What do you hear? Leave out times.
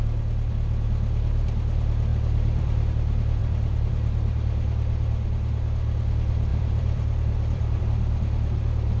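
Cessna 172's piston engine and propeller running steadily at low taxi power, heard from inside the cabin as a constant low drone.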